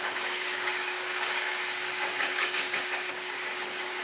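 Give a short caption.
K9 heavy-duty dog dryer running: a steady rush of air from the hose nozzle over a constant motor hum.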